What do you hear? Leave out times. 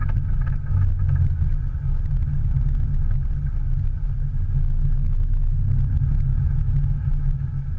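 Subaru Impreza's 1.8-litre naturally aspirated flat-four engine running, heard inside the stripped, caged cabin.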